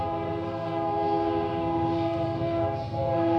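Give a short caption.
Multi-chime air horn of an approaching GE AC4400CW diesel locomotive sounding one long, steady blast.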